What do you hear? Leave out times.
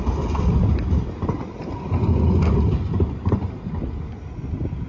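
Siemens Combino low-floor tram passing close by, its wheels rumbling and clattering over the rails and junction crossings.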